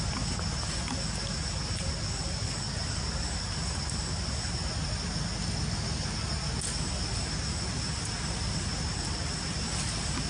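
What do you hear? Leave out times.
Insects chirring steadily at a high pitch over a low rumble, with a few sharp clicks.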